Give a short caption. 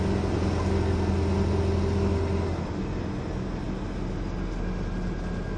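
Engine and drivetrain of a 1996 Nova Bus RTS transit bus heard from inside the cabin while it drives.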